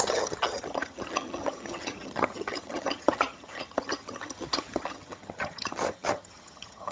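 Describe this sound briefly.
Close-miked eating of budae-jjigae with ramen noodles: continual chewing and wet mouth sounds, broken by a few longer slurps of noodles.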